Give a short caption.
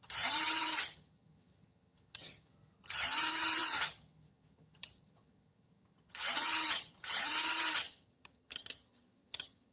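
Bosch GSB 120-LI cordless drill/driver run in about a dozen short trigger pulls.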